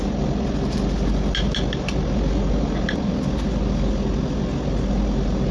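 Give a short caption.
Soft scraping.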